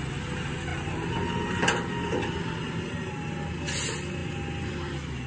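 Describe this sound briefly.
Front-loader garbage truck's diesel engine running.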